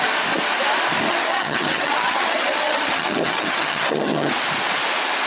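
Steady outdoor rushing noise with faint distant voices, and a couple of brief louder calls about three and a half and four seconds in.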